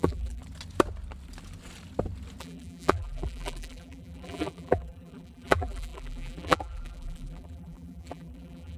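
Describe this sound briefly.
Hatchet splitting small firewood rounds.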